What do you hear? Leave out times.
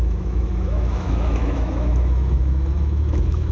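Steady low rumble of a vehicle's engine and road noise heard from inside the cabin while driving, with a few faint brief sounds over it.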